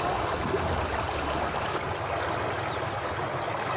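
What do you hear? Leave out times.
Shallow river water running steadily over stones.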